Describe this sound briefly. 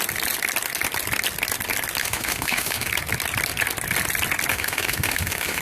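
Audience applause: many people clapping at once, a dense, even spread of hand claps.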